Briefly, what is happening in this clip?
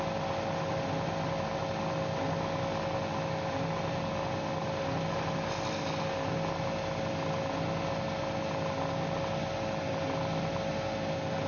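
Homemade belt sander running steadily, its 2800 rpm electric motor driving the sanding-belt rollers directly at 1:1: an unbroken machine hum with a constant whine above it.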